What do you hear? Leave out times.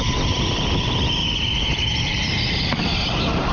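Electric go-kart motor whining, its pitch rising and falling again and again as the kart speeds up and slows down, over a steady rush of tyre and wind noise.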